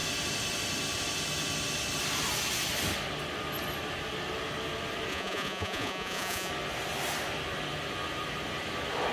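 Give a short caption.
Haas SL-30 CNC lathe running with its spindle and 3-jaw chuck spinning: a steady machine hum with a few short bursts of hiss.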